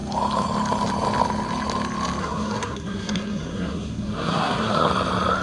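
Freshly boiled water poured from a metal camping pot onto ground coffee in a ceramic cup: a splashing trickle whose pitch rises slightly as the cup fills. It comes twice, a pour of about three seconds, then a shorter one after a short break.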